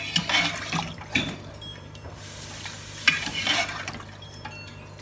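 Metal ladle stirring sambar in an open pressure cooker: irregular sloshing strokes of thick liquid, with light scrapes against the pot.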